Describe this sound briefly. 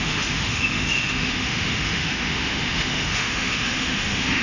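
A CNC panel drilling machine and the factory machinery around it running: a steady mechanical din with a low hum under an even hiss.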